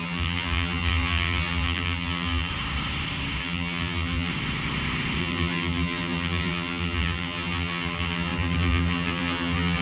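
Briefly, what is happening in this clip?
V-twin cruiser motorcycle engine running at cruising speed on the open road, with wind rushing over the microphone.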